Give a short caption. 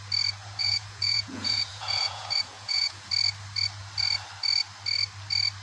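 Night-time chirping, cricket-like.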